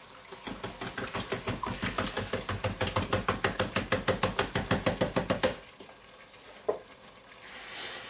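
Passata glugging out of a carton into the stainless inner pot of an Instant Pot: a fast, even run of gulps, about eight a second, for about five seconds, then it stops. A short hiss comes near the end.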